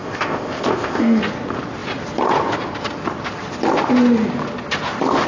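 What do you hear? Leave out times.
Tennis ball struck back and forth by rackets in a baseline rally on a clay court.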